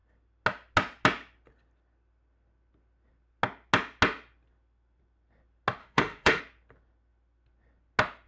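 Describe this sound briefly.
A newly turned wooden mallet striking the wooden handle of a chisel, driving it into a board.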